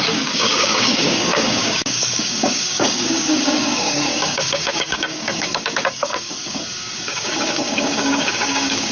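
A broad knife blade working on wooden pegs that stick out of a wooden board, trimming them flush. There are a few single knocks, then about halfway through two quick runs of rapid sharp clicks, all over a steady hiss.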